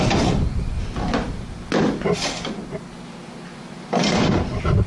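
Clear plastic box being handled on a car's hood: a few short knocks and scrapes, with a sharp click about two seconds in and a louder clatter a little after four seconds.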